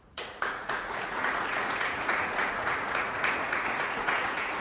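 Audience applauding. The clapping starts suddenly about half a second in and keeps up steadily.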